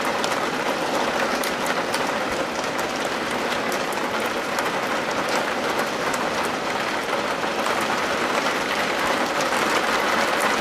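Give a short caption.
Steady rain falling on window glass: an even hiss made of many small drop ticks.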